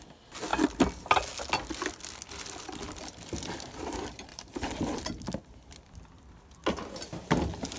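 Plastic wrapping rustling and crinkling with irregular light knocks as a hand rummages through the bagged parts of a strut spring compressor in a cardboard box, with a short lull about halfway through.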